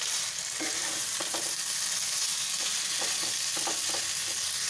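Amaranth greens with pumpkin and potato sizzling in hot oil in a nonstick kadai while being stirred with a wooden spatula. The sound drops out for an instant near the end.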